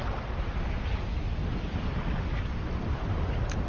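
Wind buffeting the microphone over a steady wash of surf, a continuous rumbling hiss with no break.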